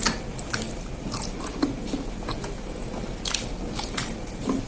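Close-miked eating sounds: a banana-leaf wrapper crackling in sharp separate clicks as it is peeled off a lontong rice cake, then biting into the rice cake near the end.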